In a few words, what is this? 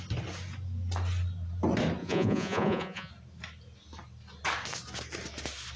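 wooden panel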